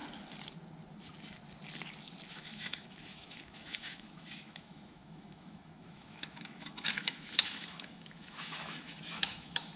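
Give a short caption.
Scattered light clicks and metal taps from a ratchet and torque angle gauge being handled and seated on a connecting rod cap bolt, over a faint steady low hum.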